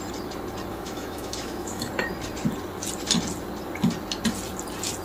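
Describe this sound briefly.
Eating chicken biryani by hand: fingers mixing and squishing rice on the plate and chewing, with scattered faint clicks.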